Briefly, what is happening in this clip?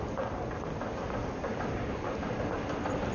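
Close handling noise: rustling and small irregular clicks and knocks as a hand rummages in a bag while the phone's microphone is jostled, over a steady low rumble.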